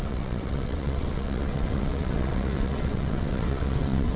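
Ford Fiesta 1.0 EcoBoost three-cylinder turbo car cruising at about 160 km/h with the engine near 3600 rpm, heard as a steady rush of road and wind noise over the engine.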